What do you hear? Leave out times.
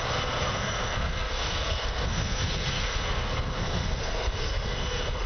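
Aircraft turbine engines running on the apron: a steady high whine over a low rumble.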